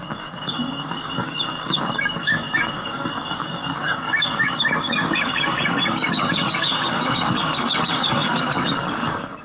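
Outdoor ambience of birds and insects: many short high chirps over a steady insect-like hiss, growing busier about halfway and fading out near the end.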